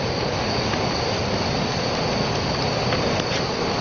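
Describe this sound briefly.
European field crickets singing: a steady high-pitched chirring over a background hiss.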